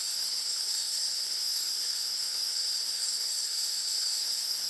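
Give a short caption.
Compressed air hissing steadily at full flow through a Festo SFAM flow sensor's air line, the flow control opened wide.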